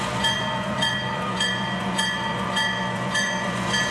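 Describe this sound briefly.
EMD road-switcher diesel locomotive running steadily.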